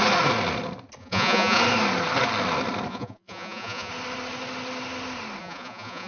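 Electric mixer grinder pulsed twice, chopping frozen strawberry and banana pieces in the jar: a short burst, then a longer one with the motor pitch rising and falling. About three and a half seconds in it settles into a steadier, quieter run.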